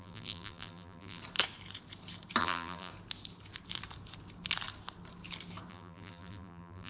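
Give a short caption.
Metal link bracelet and fold-over clasp of an Orient Flight wristwatch being handled: irregular small clicks and clinks of the links and clasp.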